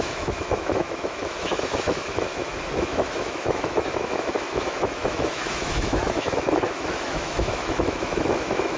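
Wind gusting over the microphone aboard a ship under way at sea, a rough, uneven rush with the wash of the sea beneath it.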